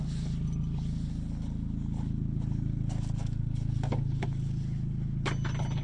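Mk4 VW Golf engine idling steadily. Near the end come a few clicks and knocks as the car's door is unlatched and opened.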